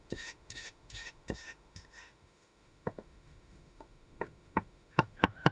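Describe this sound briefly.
Kitchen knife cutting an orange bell pepper on a thick wooden chopping board.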